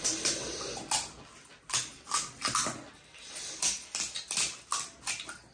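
Crisp, hollow pani puri shells crunching: shells being cracked open with the fingers and chewed, in a run of sharp, irregular crackles.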